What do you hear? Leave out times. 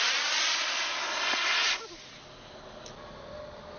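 Model rocket motor firing on an RC plane.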